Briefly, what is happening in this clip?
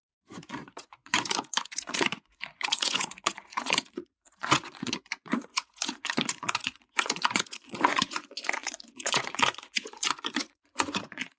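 Clear plastic blister tray crinkling and crackling in irregular bursts as an action figure and its accessories are worked loose from it.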